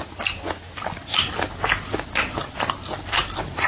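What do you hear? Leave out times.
A person chewing and biting a mouthful of stir-fried chicken organs and rice close to a clip-on microphone: many quick wet clicks and smacks with a few crunches.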